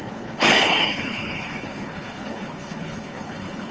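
A man's single breath out, through the nose or a sigh, about half a second in and fading over about a second, over faint room tone.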